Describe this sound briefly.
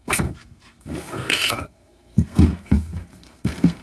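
Household items being handled and set down.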